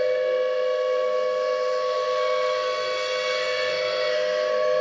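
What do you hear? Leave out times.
Thunderbolt 1000T civil defense siren sounding a steady tone without rising or falling in pitch.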